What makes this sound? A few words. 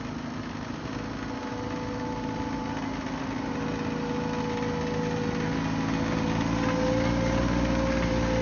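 locomotive engine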